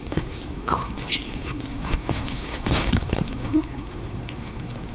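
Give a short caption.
Kittens chewing and lapping wet cat food from a bowl.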